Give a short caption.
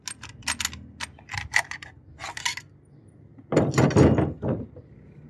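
Metal parts of a Beretta 301 semi-automatic shotgun clicking, clinking and knocking as it is taken apart by hand and the pieces are set down on a wooden table.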